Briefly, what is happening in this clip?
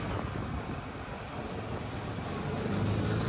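Motorcycle engine running while riding, its note rising and easing with the throttle, with wind rushing over the microphone.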